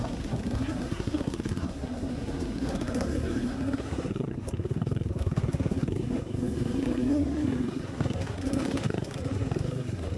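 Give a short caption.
Dirt bike engine running under throttle on a trail ride, revving up and dropping back repeatedly as the rider works the throttle.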